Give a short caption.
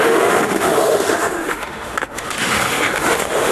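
Skateboard wheels rolling over rough concrete, a loud steady rolling noise.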